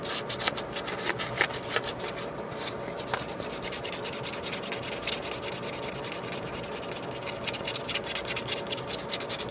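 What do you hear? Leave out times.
A scratch-off game card being scratched off: a long run of quick, dry scraping strokes, rubbing away the coating.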